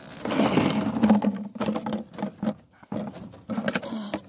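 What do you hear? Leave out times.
Wire-mesh fish trap rattling and clattering, its frame knocking against the boat as it is handled and emptied, in irregular clicks and thumps throughout.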